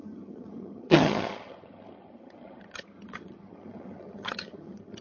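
A single rifle shot about a second in, fired at a sika stag (a five-pointer), with a short echoing tail fading through the forest. A few sharp clicks follow.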